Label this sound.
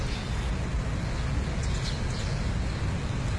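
bird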